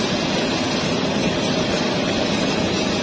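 Poultry slaughter-line machinery running: a loud, steady mechanical noise that does not change.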